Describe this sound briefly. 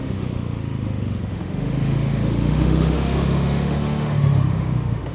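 Vehicle engines running on the road.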